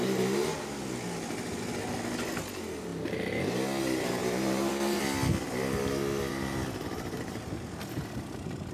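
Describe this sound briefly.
Yamaha Razz scooter's small two-stroke engine running.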